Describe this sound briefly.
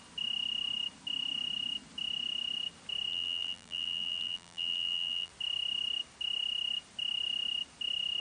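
A cricket singing: a clear, pure high-pitched trill broken into short, evenly spaced pulses with brief gaps, repeating steadily.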